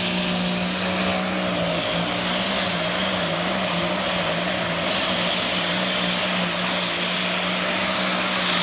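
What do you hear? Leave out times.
Turbocharged diesel engine of a light pro pulling tractor working hard under load as it drags the weight-transfer sled, its note holding steady.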